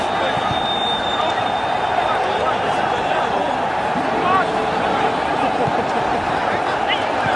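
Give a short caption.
Distant, indistinct shouting from players and sideline spectators across an outdoor soccer field, over a steady background hum of the open field.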